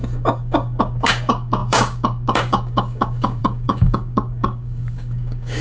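A man laughing hard in a rapid string of short, breathy bursts, about three or four a second, dying away about five seconds in. A steady low electrical hum runs underneath.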